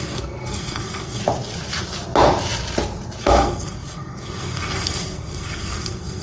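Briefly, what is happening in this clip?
Hands mixing and kneading a moist shami kabab mixture of shredded chicken and lentils in a ceramic bowl. Soft mixing noise is broken by about a dozen sharp knocks at irregular intervals as the bowl is knocked and jolted about on the stone counter.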